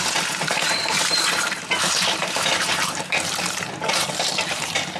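Spatula stirring and scraping masala paste in a frying pan, with clinks against the pan over the sizzle of the frying. The masala is being fried down (kosha) for a mutton curry.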